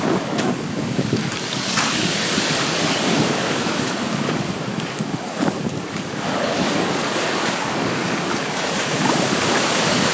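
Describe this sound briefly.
Small surf washing onto the beach, swelling and receding, with wind gusting on the microphone.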